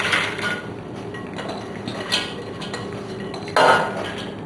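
Soaked split peas being tipped and scraped from a glass bowl into an empty stainless steel pot, with soft scattered patters and scrapes, then one sharp clink about four seconds in.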